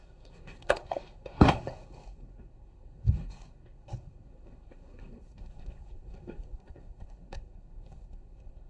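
Four sharp taps and knocks in the first few seconds, then light rustling and small ticks: trading cards and plastic card holders being handled and set down on a table.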